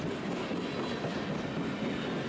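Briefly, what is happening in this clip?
Norfolk Southern freight train passing close by: steady, loud noise of the cars' steel wheels rolling over the rails, with a regular clicking at the rail joints.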